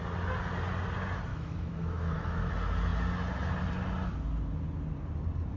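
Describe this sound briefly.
Heavy truck's diesel engine heard from inside the cab, working up through gear changes on an 18-speed transmission.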